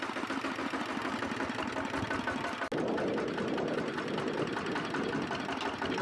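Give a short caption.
Single-cylinder diesel engine of a Kubota ZT155 two-wheel walking tractor running under load with a fast, even beat as it pulls a trailer of rice sacks.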